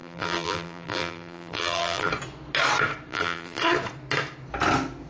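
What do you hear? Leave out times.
Chopped onion scraped off a wooden cutting board into a stainless steel bowl: about nine short scrapes in quick succession.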